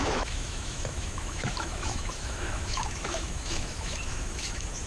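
A loud rush of wind and moving water cuts off abruptly about half a second in. What remains is quiet water lapping around a small boat, with a few faint light knocks.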